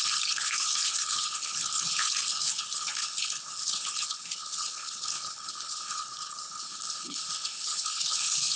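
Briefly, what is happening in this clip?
Batter-coated okra deep-frying in hot ghee in a wok: a sizzle full of small crackling pops.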